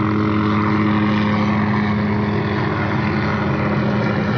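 Small helicopter flying low nearby, its engine and rotor giving a loud, steady drone.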